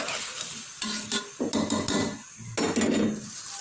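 A metal spoon stirring and scraping rice and fried chickpeas around a steel pot, with hot oil sizzling underneath. Several sharp scrapes and clinks, the loudest about three seconds in.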